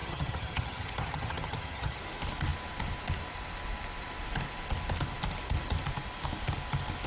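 Typing on a computer keyboard: an irregular run of faint key clicks.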